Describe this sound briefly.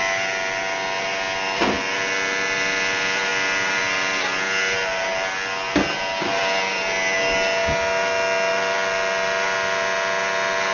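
Electric hair clippers running with a steady buzz as they shave hair off a head.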